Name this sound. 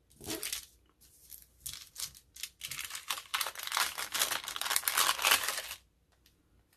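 paper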